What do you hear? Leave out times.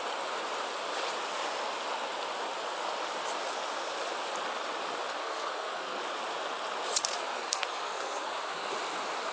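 A river flowing over a stony riffle: a steady rush of water.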